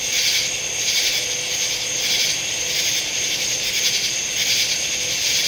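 A steady chorus of night insects, a dense high-pitched chirring that swells and fades slightly, with a faint steady hum beneath.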